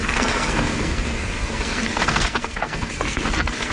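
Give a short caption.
Mountain bike descending a loose slate-scree trail: tyres crunching and clattering over broken slate, with the bike rattling over the rough ground and wind buffeting the microphone.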